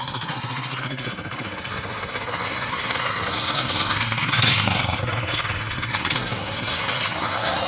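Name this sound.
motorcycle engine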